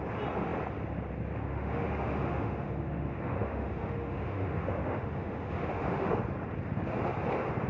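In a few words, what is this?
waves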